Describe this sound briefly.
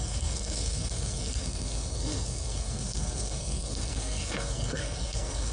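Hot dog sausages sizzling in a small frying pan set on the embers of a campfire.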